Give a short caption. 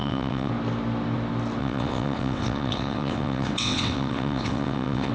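Chopsticks clinking now and then against porcelain plates and bowls while people eat.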